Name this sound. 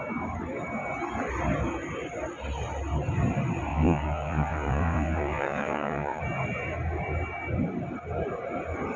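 traffic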